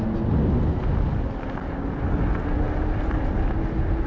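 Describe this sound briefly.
E-bike ride: a steady low rumble and road noise.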